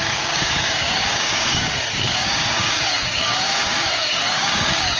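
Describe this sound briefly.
Power drill spinning a wire wheel brush against the old drill's metal housing, stripping paint.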